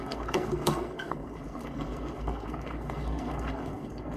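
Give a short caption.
A metal spoon stirring chicken, mushrooms and bell peppers simmering in a little water in a stainless steel pot. Scattered sharp clinks of the spoon against the pot ring out over a steady bubbling.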